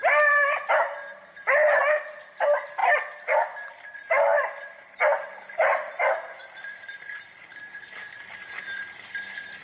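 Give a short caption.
Rabbit-hunting hounds baying on the trail of a running swamp rabbit.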